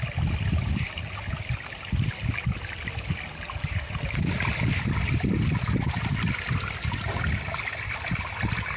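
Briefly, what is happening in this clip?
Water trickling into a shallow muddy pool.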